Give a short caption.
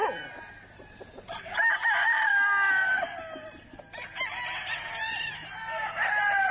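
Roosters crowing again and again, several calls overlapping at times.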